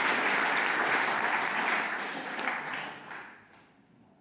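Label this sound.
audience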